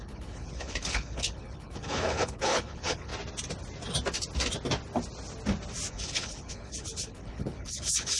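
Hands rubbing and sliding a leather hide, a paper pattern and a metal ruler across a workbench: a string of short, irregular brushing and scraping strokes, sped up four times.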